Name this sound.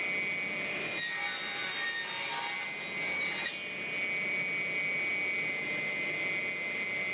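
power saw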